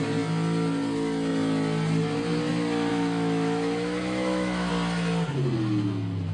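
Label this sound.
truck engine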